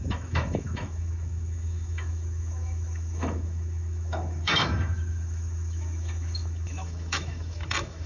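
Metal clanks and knocks from a hand-operated railway turntable as its lever is worked, with the loudest clank about halfway through and two more near the end. Under them run a steady high insect drone and a steady low hum.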